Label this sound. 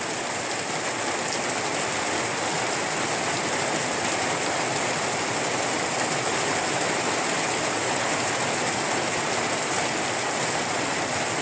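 rain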